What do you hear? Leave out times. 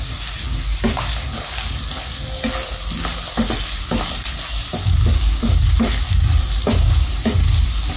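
Cauliflower and potato pieces sizzling steadily in hot oil in a frying pan, with a wooden spatula scraping and clicking against the pan as they are stirred.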